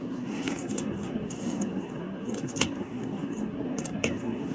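Scissors cutting through fabric, trimming the seam allowance a few millimetres from the stitching: faint snips, with a couple of sharper clicks, one about halfway through and one near the end.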